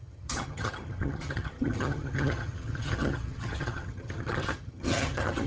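Niga 28-inch mini ceiling fan starting up from rest. A sharp click comes about half a second in, then irregular clicking and crackling over a low hum as the blades speed up. The owner puts the fan's hard starting down to running it on 60 Hz mains, which it was not designed for.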